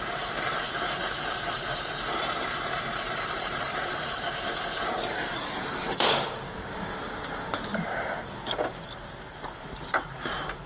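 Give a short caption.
Small metal parts of a VW T2 accelerator pedal hinge clicking and rattling as they are handled and fitted.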